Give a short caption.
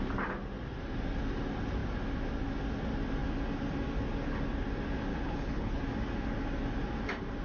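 Ship's machinery running with a steady drone and a constant low hum, with a few faint clanks now and then.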